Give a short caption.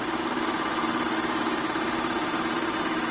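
Bell & Howell 253-A 8mm film projector running: a steady mechanical whir with a regular low pulse from the film transport.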